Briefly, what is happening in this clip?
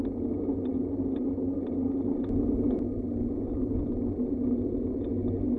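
Bicycle and WeeHoo trailer bike rolling along a paved road: a loud, steady rolling hum of tyres and drivetrain.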